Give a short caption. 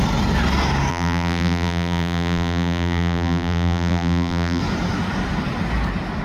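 Street traffic.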